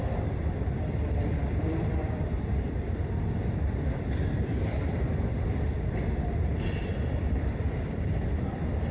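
Steady low rumble inside a parked airliner's cabin at the gate, with a few faint knocks around the middle.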